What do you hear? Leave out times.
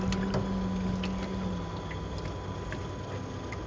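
Several sharp knocks and clunks against an aluminium fishing boat as a big flathead catfish is handled over the side for release.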